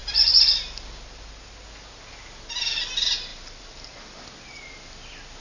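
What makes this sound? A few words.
animal call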